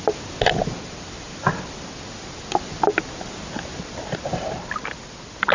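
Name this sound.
underwater knocks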